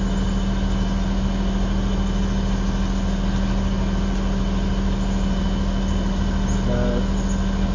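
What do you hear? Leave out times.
Engine of a large work machine running steadily at a constant low drone.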